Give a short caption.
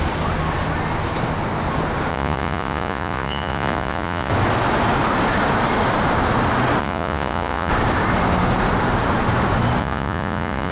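Steady city road traffic around a bicycle: engines of passing cars and buses humming under continuous tyre and road noise.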